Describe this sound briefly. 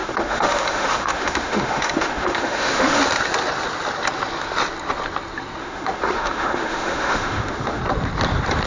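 Mountain bike on a rough trail: rolling tyre noise and rattling.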